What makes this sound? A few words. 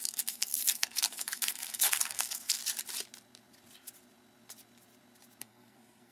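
card pack wrapper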